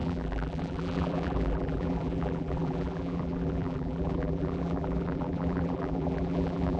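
Steady rush of freefall wind buffeting the microphones of a GoPro Max 360 camera during a skydive, heaviest in the low end.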